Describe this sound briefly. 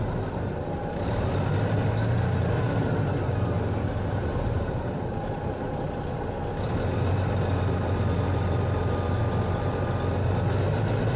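The Detroit Diesel Series 60 diesel engine of an MCI D4000 coach idles steadily with a thin whine.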